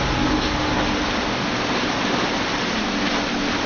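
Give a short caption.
Steady rush of surf and choppy water mixed with wind on the microphone.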